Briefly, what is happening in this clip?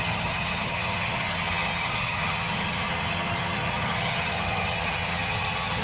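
Motorcycle engine running steadily while riding.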